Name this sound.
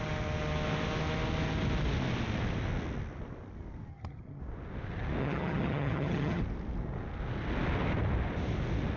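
model airplane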